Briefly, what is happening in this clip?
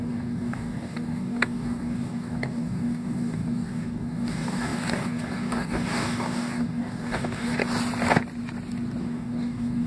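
Cardboard cracker box being turned and handled: rubbing and scraping against the hand, with a few sharp knocks.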